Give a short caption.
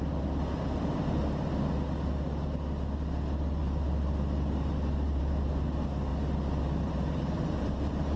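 Floatplane's engine and propeller running steadily, heard from inside the cabin.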